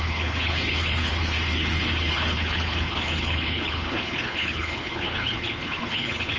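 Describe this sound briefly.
A flock of young ducklings peeping continuously, many short high calls overlapping.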